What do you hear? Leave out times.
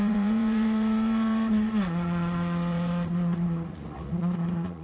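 Race car's engine heard from inside the car at speed, its pitch climbing steadily under acceleration.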